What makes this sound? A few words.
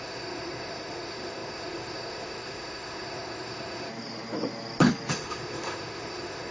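falling object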